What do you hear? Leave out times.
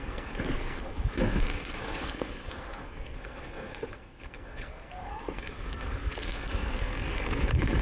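Riding noise from a 2022 Cube Stereo Hybrid 160 full-suspension e-mountain bike on a wet, loose dirt trail: tyres rolling over mud and leaves with knocks and rattles from the bike over bumps.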